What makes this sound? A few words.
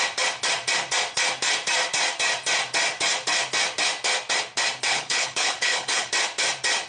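hammer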